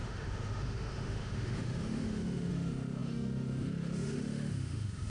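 A motor vehicle engine running close by, its pitch shifting up and down around the middle.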